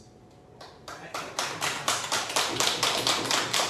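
A small audience applauding at the end of a live jazz piece: a quiet first second, then clapping that starts about a second in and quickly builds to steady applause.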